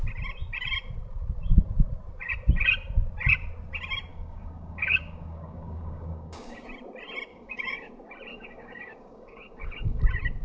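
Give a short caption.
Superb parrots calling.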